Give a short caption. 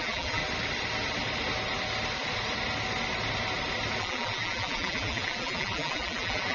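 Vertical band sawmill running, its blade sawing lengthwise through a teak plank: a steady hiss with a few held tones.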